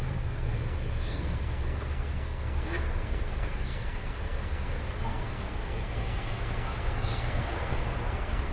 Kupiškis, Lithuania, under the bridge
Standing under the bridge
Kupiškio rajono savivaldybė, Panevėžio apskritis, Lietuva, September 2022